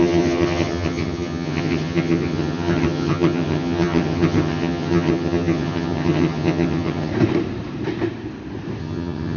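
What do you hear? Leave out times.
Diesel-electric locomotive approaching and growing louder.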